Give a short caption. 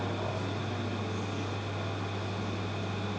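Slide projector running with a steady fan hum.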